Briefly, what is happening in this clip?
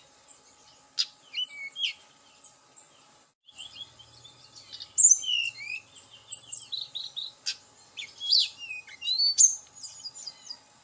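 Caged tledekan gunung (blue flycatcher) singing: bursts of quick, high whistled and chirping notes that slide up and down, with short pauses between phrases.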